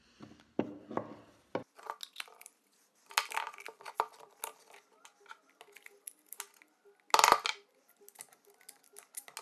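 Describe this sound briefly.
Plastic washing-machine drain pump parts being handled and reassembled: clicks, knocks and rattles of the parts and tools on a wooden bench.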